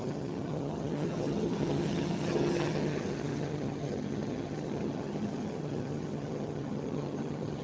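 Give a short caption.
Ocean surf breaking and washing over shoreline rocks.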